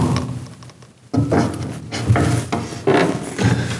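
Lower wooden front panel of an upright piano being unfastened and taken off: a series of about five wooden knocks and rubs, each with a short ringing tail.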